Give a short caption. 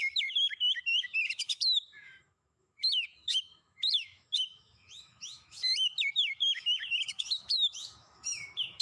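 Oriental magpie-robin (kacer) singing continuously: rapid, varied phrases of whistles, trills and sharp notes.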